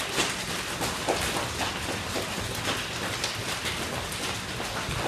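A group of people slapping their thighs with open hands, unsynchronised: a dense, uneven stream of light slaps.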